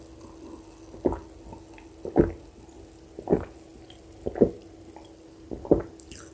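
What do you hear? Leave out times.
Close-miked chewing of chicken curry and puri.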